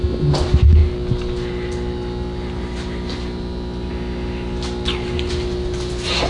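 Steady electrical mains hum, with a couple of low knocks about half a second in and a few short brushing sounds later.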